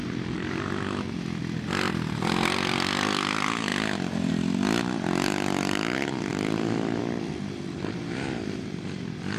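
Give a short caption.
Motocross dirt bike engines revving up and down as riders race around the track, the pitch rising and falling with throttle and gear changes.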